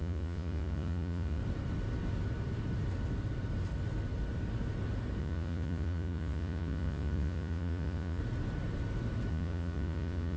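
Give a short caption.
Cabin noise of a Boeing 737-700 in flight: the CFM56-7B engines and rushing air make a steady, loud low rumble with a faint steady whine above it.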